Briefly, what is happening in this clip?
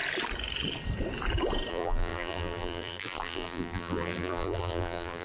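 Frogs calling in a recurring high trill, with irregular squelching footsteps through wet grass and shallow water.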